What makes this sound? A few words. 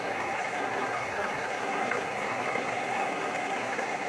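milling machine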